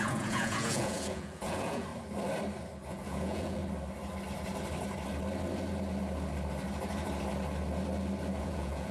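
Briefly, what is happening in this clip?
Modified 1966 Chevrolet Chevy II Nova's engine idling steadily through its exhaust.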